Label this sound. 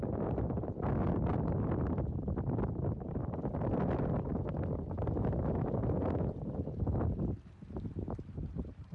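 wind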